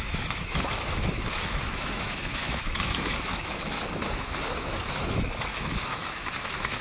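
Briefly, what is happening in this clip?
Wind rushing over the camera microphone while riding a mountain bike downhill, with tyres running on dirt and the bike rattling over bumps in many short knocks.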